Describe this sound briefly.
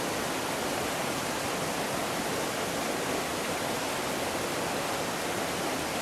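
Mountain river water rushing over a low concrete weir and churning through white-water rapids: a steady, even rushing that holds at one level throughout.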